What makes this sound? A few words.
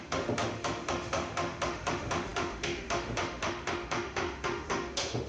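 hammer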